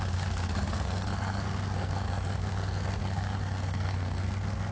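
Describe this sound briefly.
Chevy 454 big-block V8 of a ski boat, breathing through open chrome exhaust pipes, running loud and steady near idle as the boat moves off slowly.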